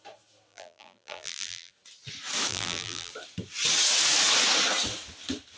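Washed laundry being pulled out of a Hoover front-loading washing machine's drum: cloth rubbing and rustling against the drum and door seal, with a longer, louder swish about four seconds in and scattered light knocks.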